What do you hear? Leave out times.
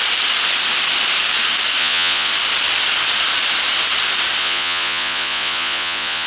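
HO-scale model trains rolling past on floor-laid track: a steady hissing rush of wheels on rails and running motors.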